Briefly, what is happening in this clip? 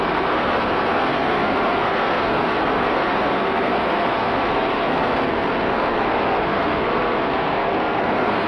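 Loud, steady roaring wash of noise.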